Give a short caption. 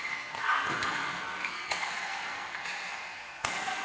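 Badminton racquets striking a shuttlecock during a doubles rally.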